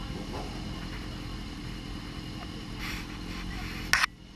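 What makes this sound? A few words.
motorcycle engine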